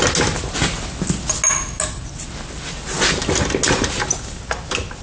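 Metal parts clinking and knocking as the rear wheel hub of a Suzuki LT50 quad is worked off its splined axle. There are irregular small clicks throughout, with a sharp ringing metallic clink about one and a half seconds in. The hub is reluctant to come off.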